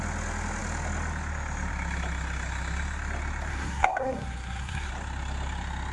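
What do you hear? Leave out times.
Diesel engine of an ACE 12XW pick-and-carry crane running, its speed raised in steps to a higher, steady level while it works the boom to handle timber logs.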